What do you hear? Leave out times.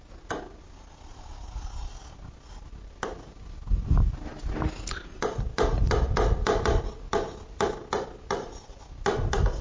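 A pen tapping and scraping on the glass of an interactive display board while drawing and writing.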